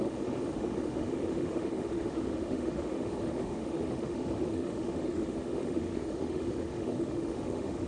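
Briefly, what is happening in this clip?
Model DMU running along the track: a steady low rumble that eases slightly.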